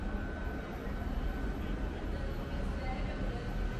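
Steady low rumble of outdoor city ambience, with a faint thin high tone running through it.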